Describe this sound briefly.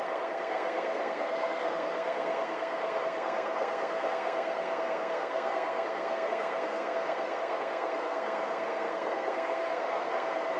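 Inside a MAN NG 313 articulated diesel bus: steady engine and running noise under a held drone.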